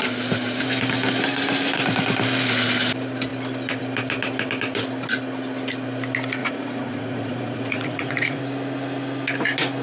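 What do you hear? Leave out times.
Minced meat frying and sizzling in a frying pan while a wooden spatula stirs it.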